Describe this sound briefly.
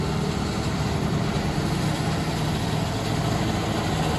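Heavy diesel trucks labouring up a steep hairpin climb.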